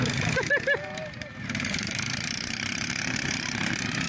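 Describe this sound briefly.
Several ride-on lawn mowers' small petrol engines running as they race, a steady engine drone.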